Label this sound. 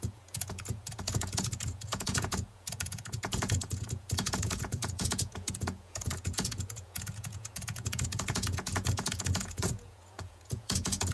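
keyboard typing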